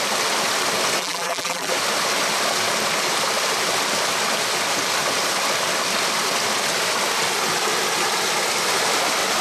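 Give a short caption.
Mountain stream tumbling in small cascades over boulders: a steady, even rush of water.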